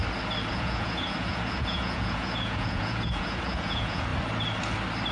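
Steady hiss with a faint, short high chirp repeating about three times every two seconds, and a few soft knocks, the loudest about two and a half seconds in.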